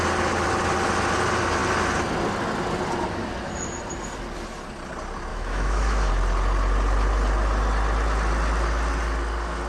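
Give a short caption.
IVECO 90-16 4x4 truck driving fast over a flat salt lake: engine drone with tyre and wind noise.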